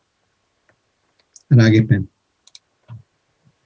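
Near-total silence on a video-call line, broken about two seconds in by a brief burst of a voice, with a few faint clicks before and after it.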